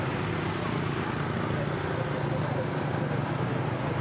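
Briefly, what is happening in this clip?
Small motorbike engine running steadily at low speed, with the hum of dense scooter and motorbike traffic around it.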